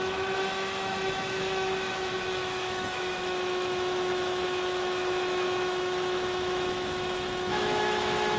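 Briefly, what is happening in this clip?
Bixler 3 RC plane's electric motor and pusher propeller running in flight at a steady whining pitch, heard from a camera mounted on the plane with wind rushing past.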